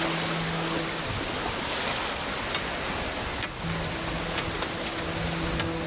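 Boat engine running with a steady low hum under a wash of seawater rushing along the hull.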